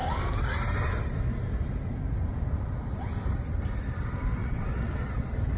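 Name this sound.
RC truck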